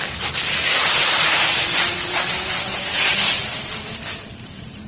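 Dry fallen leaves rustling and crackling as a puppy plays and digs in a leaf pile, loudest in the first half and quieter near the end.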